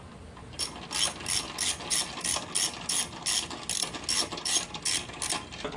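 Hand socket ratchet clicking as a 10 mm fuel-tank bolt is backed out, a steady run of about four to five clicks a second that stops shortly before the end.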